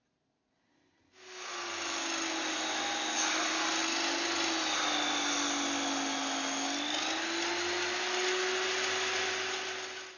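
Electric drill driving a homemade plywood disc sander, with a piece of plywood being sanded against the abrasive disc: a steady motor whine over a sanding hiss. The pitch sags briefly in the middle under load and recovers. The sound starts and stops abruptly.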